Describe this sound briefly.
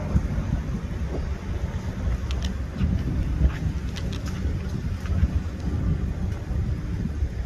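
Steady low outdoor rumble, like wind on the phone's microphone, over a faint low hum.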